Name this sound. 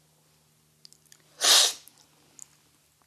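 coffee slurp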